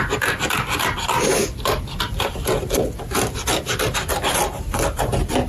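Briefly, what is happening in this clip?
Scissors snipping through thin cardboard in a long run of short, irregular cuts.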